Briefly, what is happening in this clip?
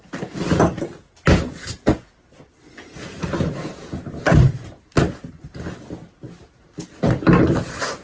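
A waxed-canvas and leather backpack being handled and turned over on a wooden surface.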